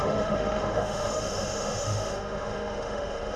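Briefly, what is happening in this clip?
A scuba diver's regulator breathing, heard underwater.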